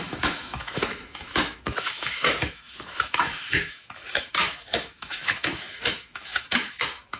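Inkromancy Tarot deck shuffled by hand, the cards giving sharp, irregular taps a few times a second between softer sliding.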